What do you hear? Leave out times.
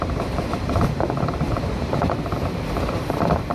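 Train running steadily, heard from inside the carriage: a continuous low rumble with irregular rattling and clatter of the wheels on the track.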